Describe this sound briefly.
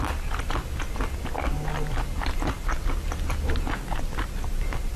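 Close-up bites and chewing of a frozen blue ice cream bar: many sharp, crisp crunches and crackles as the frozen bar breaks between the teeth.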